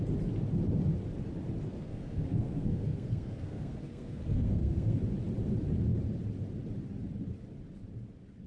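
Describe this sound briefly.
A deep, thunder-like rumble that swells and ebbs.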